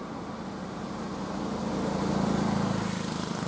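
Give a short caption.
Road traffic passing on a highway.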